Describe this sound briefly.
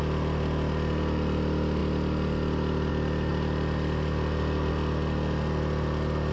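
Small outboard motor on a mini boat running steadily at cruising speed, a constant loud drone with no change in pitch.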